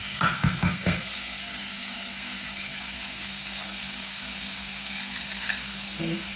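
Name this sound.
egg cracking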